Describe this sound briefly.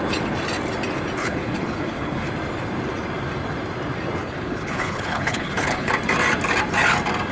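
DR1A diesel multiple unit pulling out of a station.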